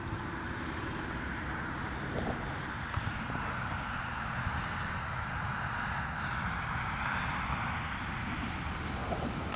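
A steady, distant engine drone with a low rumble underneath, swelling slightly in the middle and then easing off.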